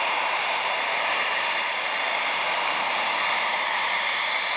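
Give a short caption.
JAL Boeing 767 taxiing on its two turbofan engines at low power: a steady jet whine with a high, held tone over a rushing hiss.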